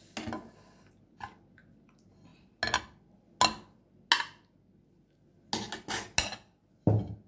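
Metal serving fork clinking and scraping against a steel baking pan and a plate as portions of baked pasta are cut and served: about ten short, sharp clinks at irregular intervals, with a quick cluster of three near the end.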